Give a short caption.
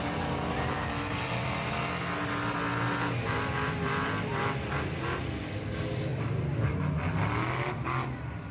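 Several demolition derby pickup trucks' engines running loudly together, their revs repeatedly rising and falling as the trucks accelerate and reverse.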